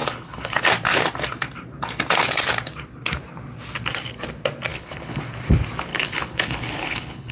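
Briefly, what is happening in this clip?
Plastic dog-treat wrapper crinkling and crackling as a dog licks and bites at it, working a chew out of the packet, which is torn only partly open.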